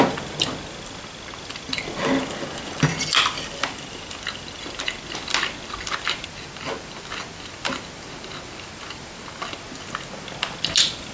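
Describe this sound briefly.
Chewing, with scattered clicks and clinks of cutlery on a plate.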